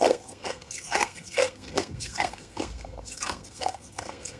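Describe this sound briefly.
Hard ice being bitten and chewed: a dense, irregular run of sharp crunches and cracks, with ice pieces clinking as they are picked from a plastic tray.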